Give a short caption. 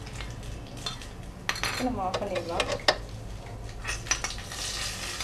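Broken cashew nuts frying in ghee in a small non-stick kadai, sizzling, while a metal spoon stirs them and clicks and scrapes against the pan.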